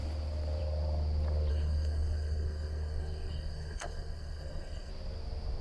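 Insects droning steadily on one high note over a low steady rumble, with a single sharp click about three and a half seconds in.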